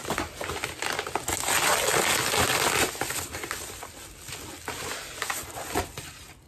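A paper mailer package being torn open and rustled by hand. The crinkling and tearing are loudest about two to three seconds in, then thin out to scattered small crinkles and clicks.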